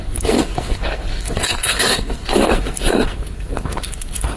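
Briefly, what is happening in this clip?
Close-miked eating: a person slurping instant noodles from a paper cup and chewing them, a string of wet slurps, smacks and mouth clicks.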